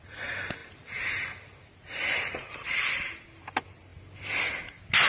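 A person breathing audibly, about five soft breaths a second or so apart, with a few faint clicks and a sharper, louder click near the end.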